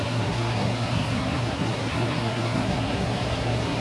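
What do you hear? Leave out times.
Steady background hum and hiss, a low hum under an even noise.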